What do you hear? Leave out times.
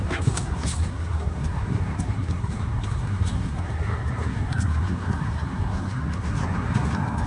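Morgan gelding's hooves beating on soft arena dirt as he canters under a rider, a steady run of dull hoofbeats with a few sharper knocks.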